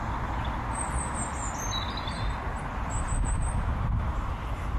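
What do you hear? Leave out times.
A small songbird singing.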